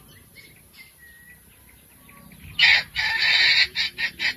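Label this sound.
junglefowl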